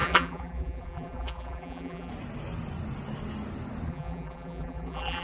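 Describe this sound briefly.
A few sharp metal clinks as the inversion drum's fittings are handled.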